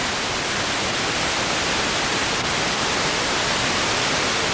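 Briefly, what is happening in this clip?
Steady hiss of static from an analogue TV receiver tuned to a weak, distant VHF signal, with no programme sound coming through.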